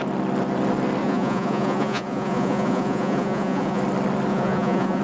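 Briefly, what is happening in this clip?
Paramotor engine and propeller running steadily at cruise power in flight, heard from the pilot's position close to the engine. The drone holds an even pitch.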